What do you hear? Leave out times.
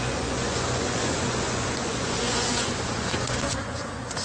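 Honeybees buzzing steadily around their exposed comb nest.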